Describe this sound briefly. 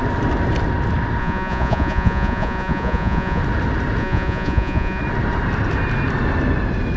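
Wind buffeting and road rumble from a trike rolling along a paved street.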